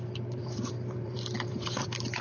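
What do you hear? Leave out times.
Foil-wrapped trading-card booster packs being handled on a desk: scattered crinkles and light clicks in short clusters, over a steady low hum.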